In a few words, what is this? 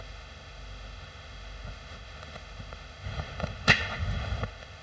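soundtrack hiss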